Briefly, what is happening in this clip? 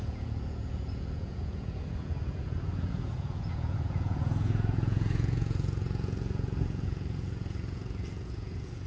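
Low engine rumble of a passing motor vehicle.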